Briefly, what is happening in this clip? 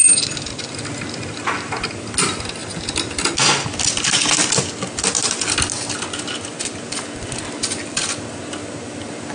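Scattered light taps, clicks and clinks of a budgerigar moving about and pecking among its perch and toys, coming in short bursts.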